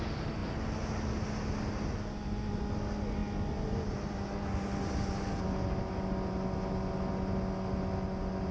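Suzuki GSX-R750's inline-four engine running steadily at highway cruising speed under heavy wind rush on the microphone. The engine note drops slightly about five seconds in.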